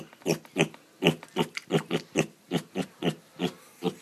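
Pet pig grunting right at the microphone: short, evenly repeated grunts, about three a second.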